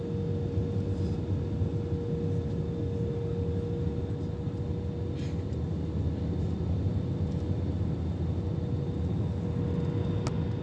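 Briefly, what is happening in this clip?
Airbus A320 cabin noise heard inside the cabin from a window seat over the wing on final approach.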